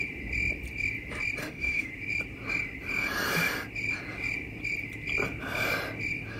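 Cricket chirping: a steady, evenly spaced high chirp about twice a second, with a few faint clicks beneath.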